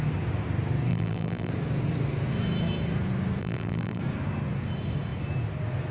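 Steady rumble of street traffic, an even noise with no single event standing out.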